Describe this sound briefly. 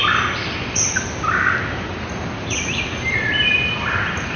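Several wild songbirds singing and calling in short, repeated phrases.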